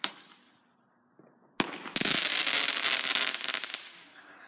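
Consumer fireworks going off. There are two sharp pops, then a louder crack a little under two seconds in, followed by about two seconds of dense crackling that trails away.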